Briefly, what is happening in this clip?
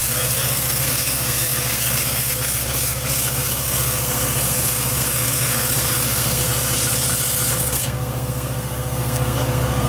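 Angle grinder cutting through sheet steel: a steady, loud grinding hiss over the motor's constant whine.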